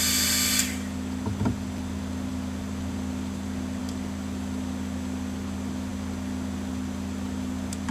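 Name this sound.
airbrush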